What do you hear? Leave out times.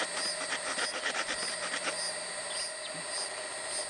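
Small saw blade of a Swiss Army knife sawing a V-notch into a willow fire-board: a long run of short, quick back-and-forth strokes. The notch is cut to the burn hole to collect the dust for a bow-drill ember.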